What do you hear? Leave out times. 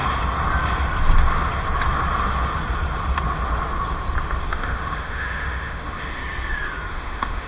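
Wind rushing over a helmet-mounted camera's microphone while cycling in city traffic, with road and traffic noise underneath.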